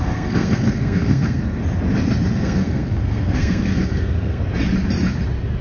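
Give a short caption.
Norfolk Southern diesel freight train passing close by.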